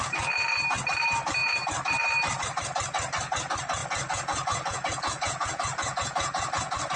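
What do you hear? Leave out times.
Single-cylinder diesel engine of a công nông tractor running steadily with a rapid, even chug.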